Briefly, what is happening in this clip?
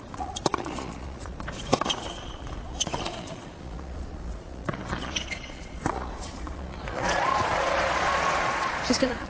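Tennis rallies on a hard court: sharp racket strikes on the ball and bounces, with shoe squeaks and players' grunts.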